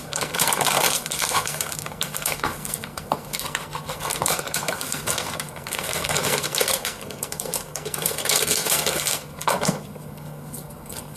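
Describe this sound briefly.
Kitchen food preparation.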